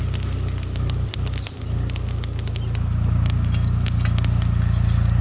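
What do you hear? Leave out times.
Open charcoal fire crackling and popping under a grill rack of chickens.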